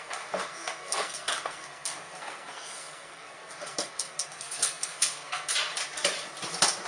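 Irregular light clicks and rustling of cut vegetables (bean sprouts and green onions) being handled in a stainless-steel colander and dropped into a ceramic pot, growing busier about halfway through.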